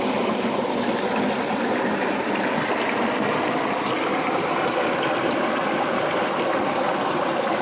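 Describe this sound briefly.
Shallow river water flowing and rippling over stones, a steady rushing burble.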